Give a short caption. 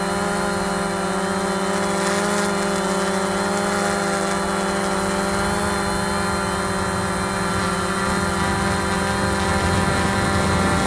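Cheerson CX-20 quadcopter's motors and propellers running steadily in flight, heard from the drone's own camera.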